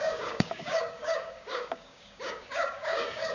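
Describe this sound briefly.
A Cane Corso barking in a quick run of short barks.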